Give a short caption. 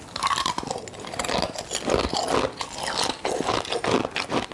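Close-miked ice cubes being bitten and chewed: a dense run of sharp, crackling crunches.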